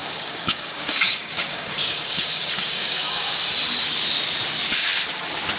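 Automatic cup filling and foil-sealing machine running: a steady hiss with sharp mechanical clicks, and two short, louder bursts of air hiss about a second in and about five seconds in, as its air-driven heads cycle.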